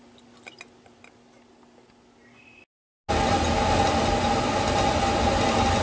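A few faint clinks of glassware. Then, after a cut, a magnetic stirrer plate runs loud and steady, a whirring hum with one clear mid-pitched tone, as it stirs the flask to dissolve the benzophenone.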